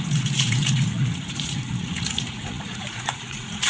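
Water poured from a plastic scoop splashing over a soapy dog and running onto a concrete floor as the dog is rinsed, with a louder splash near the end.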